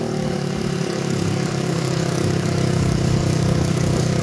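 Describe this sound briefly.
Off-road vehicle's engine running steadily while driving a dirt trail.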